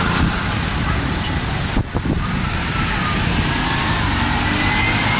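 City street traffic: vehicle engines running and passing, with an auto-rickshaw's small engine close by. The rumble is steady, with a brief dip about two seconds in.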